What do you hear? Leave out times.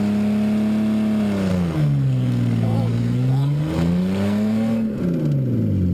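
A Mercury Sable wagon's engine revving hard over and over during a front-wheel-drive burnout on gravel, the pitch climbing and dropping again and again while the front tire spins.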